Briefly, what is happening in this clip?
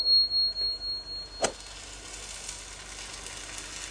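Beaten eggs frying in butter in a nonstick pan.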